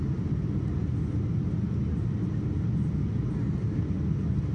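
Boeing 787-9 cabin noise in flight, heard from a window seat: a steady, loud low rumble of engines and airflow with no changes.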